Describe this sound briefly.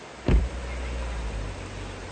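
A car door shuts with a sharp thump.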